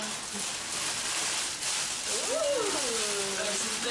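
Tissue paper rustling and crinkling as it is pulled out of a gift box, with a voice rising and falling briefly about two and a half seconds in.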